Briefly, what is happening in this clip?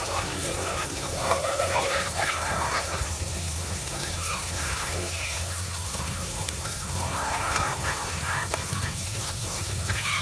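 Steady spray of a ground-level splash fountain's water jets falling on wet paving. Many children's voices shout and chatter over it throughout.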